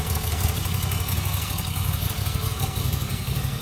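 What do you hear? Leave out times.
Moto Guzzi V85 TT's 853 cc air-cooled transverse V-twin idling steadily.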